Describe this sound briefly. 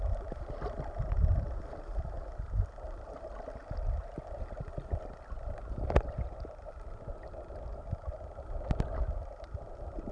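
Underwater sound picked up by a snorkeler's camera.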